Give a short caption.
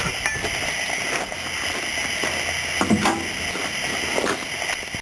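A 7¼-inch gauge live-steam locomotive standing with a steady hiss of steam.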